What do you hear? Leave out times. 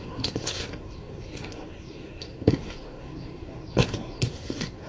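A metal spoon clinks and scrapes against a stainless-steel tumbler and bowl, scooping out chopped greens and stirring them into flour, in irregular sharp clinks.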